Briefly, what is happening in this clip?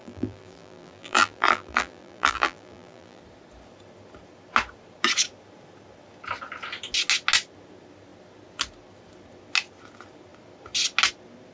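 Baking utensils scraping and cutting through scone dough or flour, in scattered short strokes and clusters with pauses between them.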